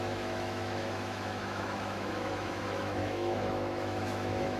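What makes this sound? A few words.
washing machine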